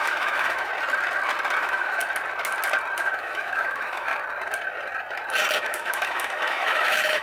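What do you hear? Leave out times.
Marbles rolling round the red plastic spiral funnels of a marble run, a steady rolling whir. About seven sharp clacks come at irregular moments as marbles drop through the funnel holes and strike the marbles piled in the bowl below.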